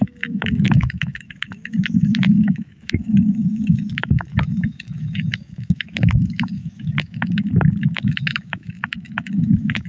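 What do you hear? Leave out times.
Muffled water sounds picked up while snorkeling: a low, uneven churning rumble with scattered sharp clicks.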